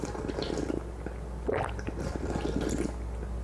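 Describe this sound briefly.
Close-miked eating straight from a hollowed half watermelon of watermelon punch.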